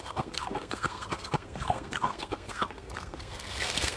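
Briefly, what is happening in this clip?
Close-up crunching and chewing of a crispy puffed tartary-buckwheat snack: dense, rapid crackly crunches with each bite and chew.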